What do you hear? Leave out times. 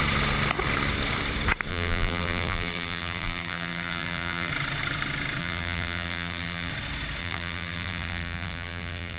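Helicopter engine and rotor noise with wind rushing over the microphone during a hoist.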